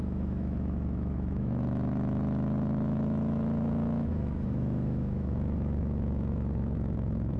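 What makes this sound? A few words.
motorcycle engine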